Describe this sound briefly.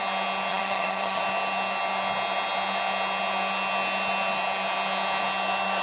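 Handheld blower switched on and running steadily.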